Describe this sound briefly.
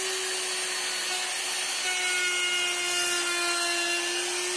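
Handheld electric wood router running on a circle-cutting jig as its bit cuts a round disc from a wooden board, with a steady motor whine.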